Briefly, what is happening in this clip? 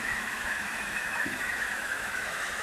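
Small garden waterfall splashing steadily down a stone cascade into a pool.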